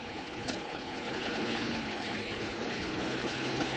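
Off-road truck engine running at low revs while the truck creeps over an obstacle. The engine pitch rises a little about one and a half seconds in and then holds. There is one short knock under a second in.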